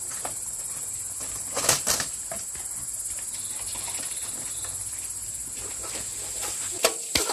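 Insects chirping steadily in a high-pitched drone, with a few short knocks about two seconds in and a cluster more near the end.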